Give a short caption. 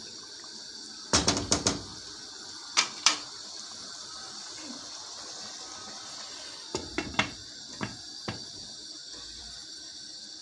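Bulgur and rice pilaf boiling in a wide pan on a gas stove, a steady hiss of bubbling water.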